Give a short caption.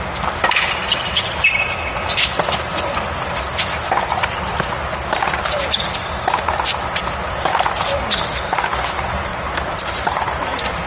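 Tennis rally on a hard court.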